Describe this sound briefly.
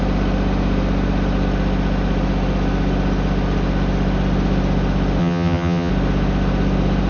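John Deere compact tractor's engine idling steadily.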